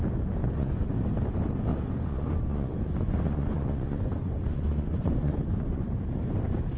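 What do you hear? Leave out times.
Wind buffeting the microphone of a camera on a moving vehicle, over a steady low rumble from the vehicle driving on a dirt road.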